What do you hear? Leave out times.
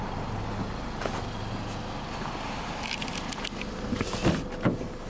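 Steady low hum with handling noise.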